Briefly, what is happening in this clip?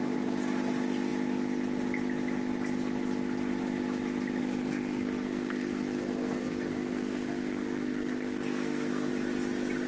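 Aquarium pump running with a steady low hum, and faint water trickling and ticking over it.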